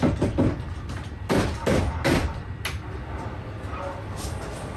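Hard plastic knocks and clacks as a small cordless fan is handled and set in place: a few light taps, then three sharp knocks in quick succession about one and a half seconds in, and one lighter knock shortly after.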